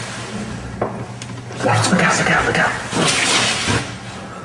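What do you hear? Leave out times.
Jostling and scuffling around a pantry door, with several sharp knocks and bangs.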